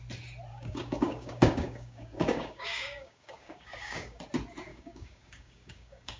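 Thumps and rustles of a child tumbling on a folding vinyl gym mat, the loudest thump a little past a second in, followed by lighter taps of bare feet on a wooden floor near the end.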